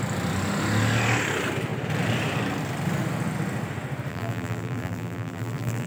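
A motor engine running steadily close by, a low hum under a noisy street haze, a little louder about one to two seconds in.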